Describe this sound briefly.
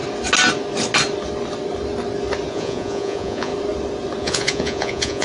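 Stick welding steel: metal pieces clink and knock as they are set in place.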